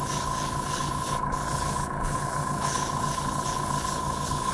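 Airbrush spraying with a steady hiss, cut off briefly twice between about one and a half and two seconds in, over the steady pulsing hum of the small JULIA on-demand airbrush compressor running.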